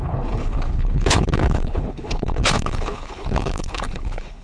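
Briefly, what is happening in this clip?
Car crash heard from the dash camera inside the car: engine and road rumble.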